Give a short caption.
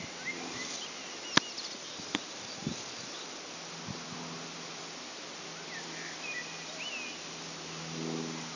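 Outdoor garden ambience: a steady background hiss with small birds chirping now and then in short, quick calls.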